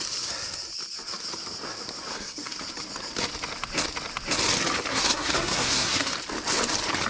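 Mountain bike descending a rocky trail: tyres rolling and skidding over loose stone, with the chain and frame rattling on the bumps. A steady high buzz carries through the first half, and the rattle and rush of rock grow louder from about halfway.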